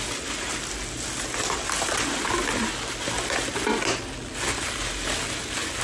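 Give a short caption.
Plastic bubble wrap crinkling and crackling as a wrapped item is unwrapped by hand.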